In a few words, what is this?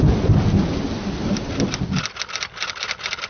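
thunder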